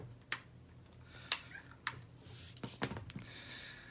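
Sharp metallic clicks and small knocks, about half a dozen at uneven spacing, from a SIG SG 553 rifle's receiver parts as the hands work at a stuck front pivot pin.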